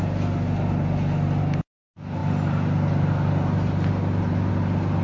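BTS Skytrain Silom line train running, a steady low hum. The sound cuts out completely for a moment about one and a half seconds in.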